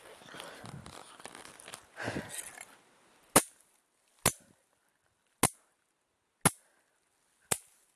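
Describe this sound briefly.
Old machete chopping brush and branches.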